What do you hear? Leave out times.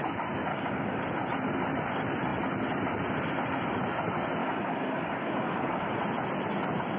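Freight train of coal-loaded hopper wagons passing close by, with a steady heavy rumble and rapid clicking of wheels over the rail joints.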